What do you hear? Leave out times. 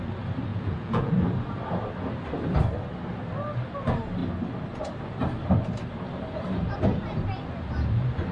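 Carriage of the Scenic Railway, a steep cable-hauled incline railway, rumbling and clacking down its track, with frequent irregular clicks over a steady low rumble. Passengers' voices run underneath.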